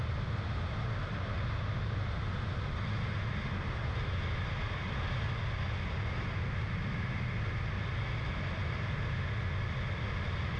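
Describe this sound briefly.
Supercharged 2018 Sea-Doo RXT-X 300 personal watercraft running steadily at speed, its engine and Riva Racing free-flow exhaust loud under a constant rush of noise.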